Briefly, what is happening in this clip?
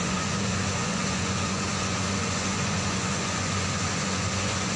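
Steady machine hum: a low drone with a fainter high whine over an even hiss, unchanging throughout.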